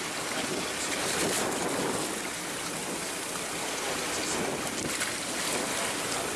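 Steady wind buffeting the microphone over water rushing and splashing along the side of a boat.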